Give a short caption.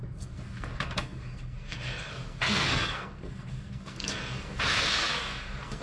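Dog-grooming blower used to clear loose hair off the grooming table.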